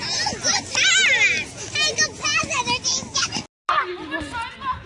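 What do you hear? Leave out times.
Young children's voices and shouts with adults talking, as children play football.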